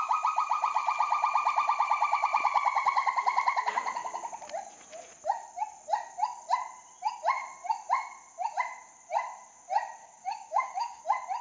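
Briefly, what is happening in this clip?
Gibbon singing.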